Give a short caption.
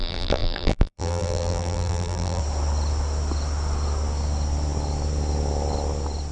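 Steady high-pitched buzzing chorus of crickets and other field insects, broken off and resumed several times.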